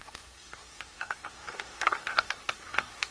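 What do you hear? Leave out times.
Irregular small plastic clicks and rattles of a handheld XTOOL PS701 scan tool and its blue diagnostic cable connector being handled and fitted together, in two clusters.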